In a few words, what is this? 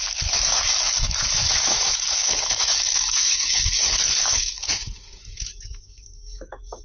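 plastic wrap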